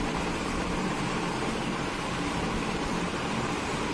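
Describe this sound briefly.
Steady background hiss with a faint low hum, even throughout, with no distinct sound events.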